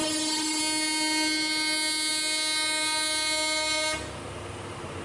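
A truck's horn held in one long, steady blast on a single pitch, cutting off suddenly about four seconds in; a truck engine's low rumble carries on after it.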